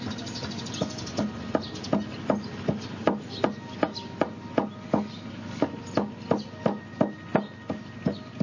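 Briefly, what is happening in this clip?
Wooden pestle pounding in a mortar, grinding ingredients for a dipping sauce.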